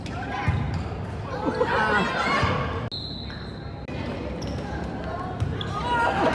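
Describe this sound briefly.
Sounds of a volleyball game in a gymnasium.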